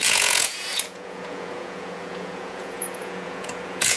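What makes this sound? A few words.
impact wrench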